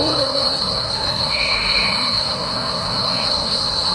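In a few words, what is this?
wolf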